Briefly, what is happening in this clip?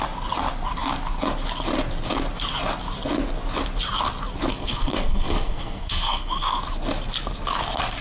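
Crunching and chewing of compacted shaved ice being bitten off in chunks: a steady run of small crackling crunches.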